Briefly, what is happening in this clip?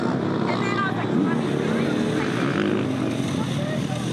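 Off-road motorcycle engines running, their note wavering up and down as dirt bikes pass on a dirt track, with indistinct voices in the background.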